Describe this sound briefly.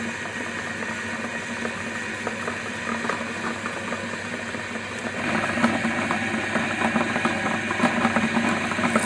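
A meat grinder crushing small topping jars.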